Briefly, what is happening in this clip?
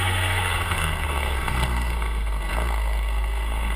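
PRD two-stroke TaG kart engine running at low revs as the kart slows and rolls to a stop.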